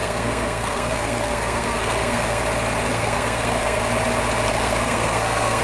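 Large mobile crane's engine running steadily as it holds and moves a suspended steel cofferdam panel: an even hum with a faint steady tone above it.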